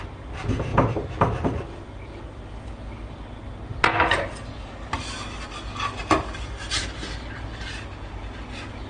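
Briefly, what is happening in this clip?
A drinking glass pressed down through soft almond cookie dough onto a baking tray to cut crescents, giving short scraping and knocking sounds.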